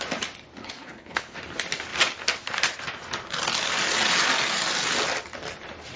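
Packaging being handled: a run of small clicks and crinkles of paper and cardboard, then a steady paper rustle for about two seconds as the protective paper wrap is slid off the laptop.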